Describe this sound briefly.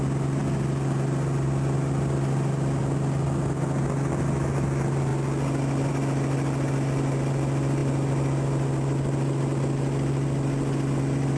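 Helicopter engine and rotor running with a loud, steady drone, heard from inside the cabin as the helicopter lifts off from a grass field and climbs.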